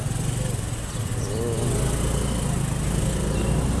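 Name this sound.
vehicle engine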